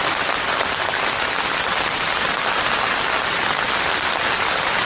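Rain falling into standing water on muddy ground: a steady hiss full of small drop splashes.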